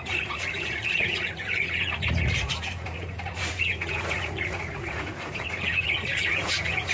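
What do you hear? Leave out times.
A cage of lovebirds chirping and chattering continuously, with many sharp ticks among the calls. A few soft knocks come as a hand works inside the wire cage.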